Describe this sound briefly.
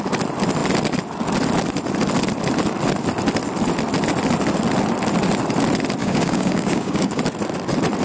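Riding noise of a bicycle rolling along city streets: a loud steady rumble of road and wind noise with many small knocks and rattles throughout.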